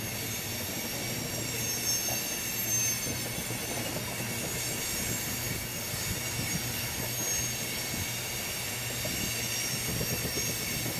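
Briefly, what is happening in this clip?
Freight train of tank cars rolling past, its steel wheels squealing against the rails in steady, high, slightly wavering tones over the running noise of the train.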